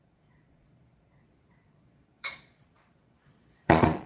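A metal spoon knocking and scraping on a ceramic plate while diced onion is spooned onto it: a faint knock about halfway through, then a louder, brief scrape near the end.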